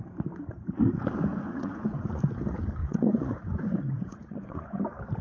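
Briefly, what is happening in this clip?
Muffled churning and sloshing of water heard through a phone held underwater, with uneven low thuds.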